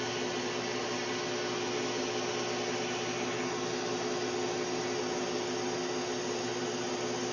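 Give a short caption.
Vacuum pump running to pull a vacuum on a desiccator for floral-dip infiltration of Camelina flowers.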